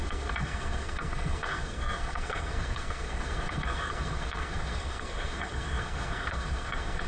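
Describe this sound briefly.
Bicycle ride heard through a helmet-mounted camera: a steady low rumble of tyres on pavement and wind, with scattered light clicks and rattles at irregular intervals.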